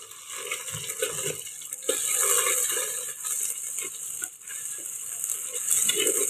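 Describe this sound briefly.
Onion, green chilli, garlic and cumin sizzling in hot oil in a clay pot, with scattered small scrapes and taps of a metal spatula stirring.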